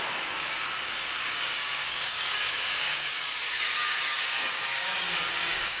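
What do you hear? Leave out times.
Angle grinder cutting the galvanised steel cable tray: a loud, steady grinding hiss that starts suddenly.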